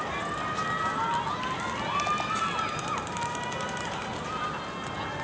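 Several voices shouting and calling out across an outdoor soccer pitch during a set piece, loudest around the middle, over a steady background hiss.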